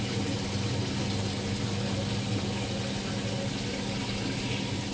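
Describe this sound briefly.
Saltwater aquarium's water circulation: water running and trickling steadily, over a constant low pump hum.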